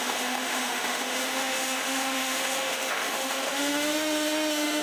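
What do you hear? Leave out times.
Countertop blender running steadily, blending mixed fresh fruit into juice.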